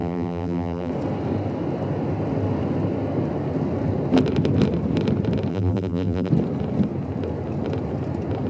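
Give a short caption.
Car driving slowly, heard from inside the cabin: a steady low rumble of engine and tyres, with scattered clicks and ticks as it runs along an unsealed gravel road.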